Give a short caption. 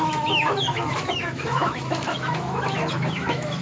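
Chickens clucking, with many short high chirping calls scattered throughout. A steady low hum runs underneath.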